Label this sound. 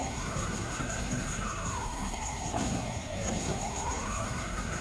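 siren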